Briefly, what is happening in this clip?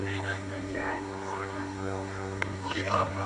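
Indistinct shouts and calls of players on an American football field.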